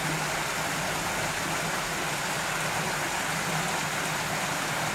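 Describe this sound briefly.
Water cascading down a man-made natural-rock waterfall and splashing into a swimming pool: a steady, unbroken rush of falling water.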